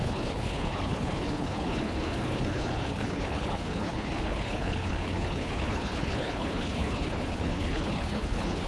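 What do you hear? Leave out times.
Steady rumble and hiss of traffic on the elevated highway overhead, unbroken and even in level.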